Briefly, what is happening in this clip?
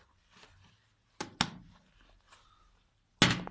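Handling noise from objects being set down and moved on a wooden table.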